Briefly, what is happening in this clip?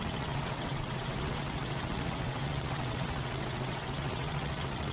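Helicopter in steady cruising flight, heard from inside the cabin: a continuous low engine and rotor hum over an even rushing noise.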